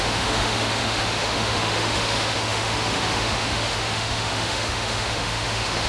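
Boat running underway: a steady rush of churning wake water over a low, steady engine drone.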